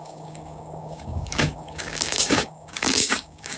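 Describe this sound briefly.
Crunchy slime full of foam beads squeezed and poked by hand, making dense, irregular crackles and pops.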